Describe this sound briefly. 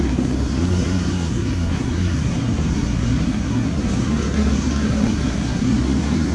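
ATV engine running under way, with a heavy low rumble.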